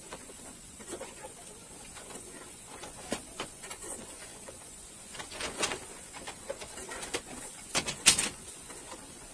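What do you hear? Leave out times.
Bamboo slats knocking and clattering as they are laid and shifted on a bamboo bench frame: scattered light knocks.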